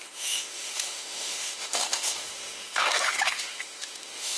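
A fish being hauled up through an ice-fishing hole on a short winter rod: water splashing and trickling in the hole, with the loudest splashing about three seconds in as the fish comes out of the water.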